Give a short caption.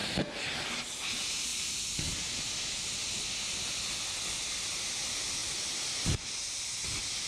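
CUT50 plasma cutter torch cutting 18-gauge steel sheet: a steady hiss of the arc and its compressed air, with a few short breaks and clicks along the way.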